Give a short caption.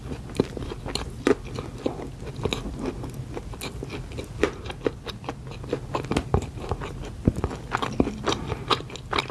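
Close-miked chewing of a soft Krispy Kreme donut with green icing and a cream topping: wet mouth sounds with many small, irregular clicks.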